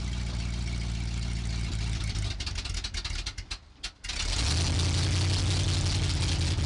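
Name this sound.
truck engine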